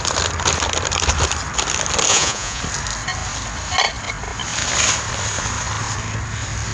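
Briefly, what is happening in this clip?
Paper rustling and crackling as grilled food is handled beside a charcoal shichirin.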